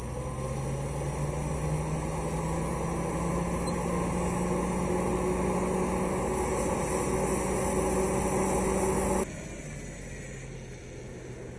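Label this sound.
street sweeper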